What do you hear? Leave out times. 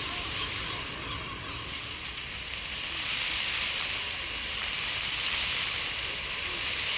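Water jets of a ground-level pavement fountain splashing onto wet paving.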